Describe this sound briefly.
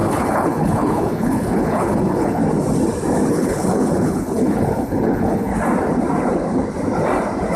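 R68A subway train rolling past along the platform as it pulls into the station: a loud, steady rumble and rattle of steel wheels on the rails.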